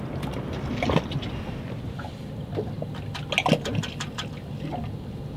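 Water lapping and sloshing against a boat's hull, with scattered knocks and clicks, the loudest about a second and a half and three and a half seconds in.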